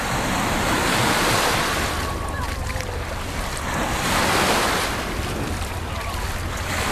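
Gentle Mediterranean waves washing up the sand, swelling and fading about three times, with wind on the microphone.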